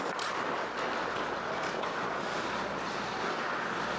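Steady scraping and rushing noise of skating on ice: skate blades on the ice, with air rushing over a helmet-mounted camera's microphone. One sharp click comes shortly after the start.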